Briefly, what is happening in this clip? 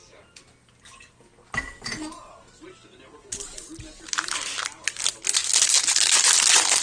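Foil-wrapped trading card packs crinkling and rustling as they are lifted out of a cardboard box and stacked, with a few light knocks.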